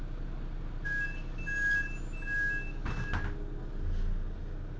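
Heuliez GX 127 city bus idling at a stop while its door-closing warning beeps in a quick two-tone pattern for about two seconds. A short sharp hiss of air follows as the doors shut, about three seconds in. The engine note then rises briefly near the end.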